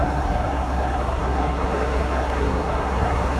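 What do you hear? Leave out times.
Japanese level-crossing warning bell ringing steadily.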